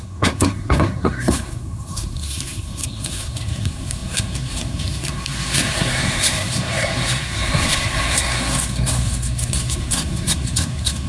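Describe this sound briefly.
A cleaver scraping the scales off a whole fish on a wooden chopping board.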